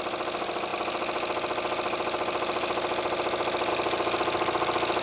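Bowman-Bryant BM valveless twin-cylinder model steam engine running steadily on steam, with a fast, even beat that grows slightly louder over the few seconds.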